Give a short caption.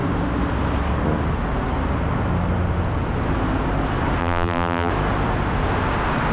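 Steady road noise of a car cruising at highway speed: tyre and wind rush over a low engine hum.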